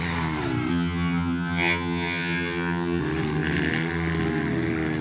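Several racing dirt bike engines revving up and down as the bikes ride through a corner, their pitches rising and falling over one another, with a sharp click about two seconds in.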